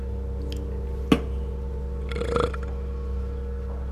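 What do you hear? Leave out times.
A steady low drone.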